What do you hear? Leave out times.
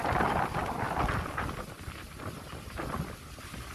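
Wind gusting on the microphone.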